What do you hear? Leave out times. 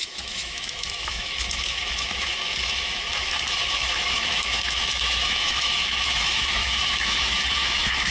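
Motorless drift trike coasting downhill, its hard rear wheels hissing and rattling over wet asphalt, with wind gusting on the microphone.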